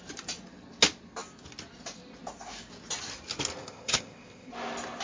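Irregular clicks and knocks of a Lenovo G450 laptop's plastic case and internal parts being handled and knocked against the bench during disassembly. The sharpest knock comes about a second in, and there is a brief scraping near the end.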